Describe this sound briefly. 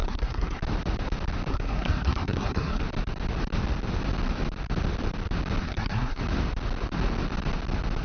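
Bajaj Dominar 400's single-cylinder engine running steadily at cruising speed, mixed with heavy wind rush on the rider's microphone.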